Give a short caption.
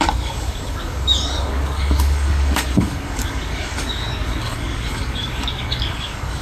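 Small birds chirping now and then, with a few sharp knocks and clicks as a tent's fabric and corner fittings are handled.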